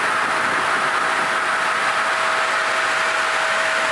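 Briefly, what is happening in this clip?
LIGNUMA TR-800 circular sawmill running freely with no log in the cut: its electric motor and spinning saw give a steady, even noise with a constant whine.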